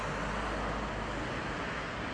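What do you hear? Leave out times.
Motor vehicles driving: a steady engine and road rumble.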